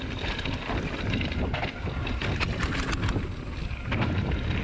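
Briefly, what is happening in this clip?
Wind buffeting the microphone and mountain bike tyres rolling over a dirt and gravel trail on a fast descent, with occasional knocks and rattles from the bike over bumps.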